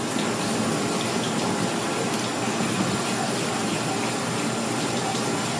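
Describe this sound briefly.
Tap water running steadily onto a plastic cutting board while a fish is rinsed and scraped with a knife under the stream, with a few short knocks and scrapes.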